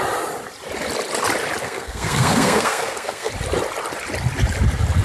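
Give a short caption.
Elephants splashing and sloshing about in a waterhole.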